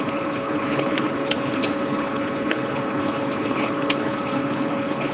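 A steady machine hum with a faint hiss. A few light clicks come between about one and four seconds in, as a spoon moves in a pot of simmering chicken masala.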